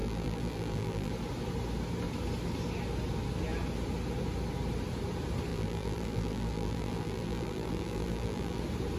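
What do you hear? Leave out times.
Steady running noise heard from inside a New Flyer XDE40 diesel-electric hybrid city bus on the move: a continuous low drive rumble with a faint steady whine.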